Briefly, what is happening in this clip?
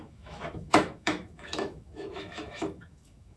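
Handling knocks and clatter: a heavy rug-tufting gun set down on a table.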